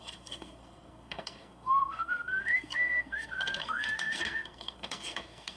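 A person whistling a short tune, a few notes stepping upward and then settling, about one and a half seconds in and lasting under three seconds. Light clicks and knocks of the plastic coffee grinder being handled and turned over come and go.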